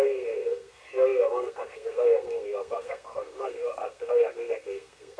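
Speech only: a caller talking steadily over a telephone line, the voice thin and narrow like a phone call.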